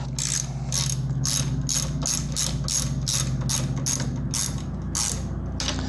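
Socket ratchet clicking as it backs out a front brake caliper mounting bolt, in quick repeated strokes of about three a second, over a steady low hum.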